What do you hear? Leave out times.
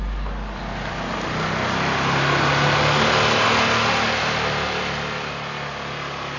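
A car passing by.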